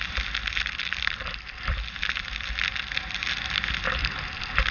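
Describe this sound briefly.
Skis hissing and scraping over fresh snow during a downhill run, heard from a helmet-mounted camera with wind buffeting its microphone as a low rumble.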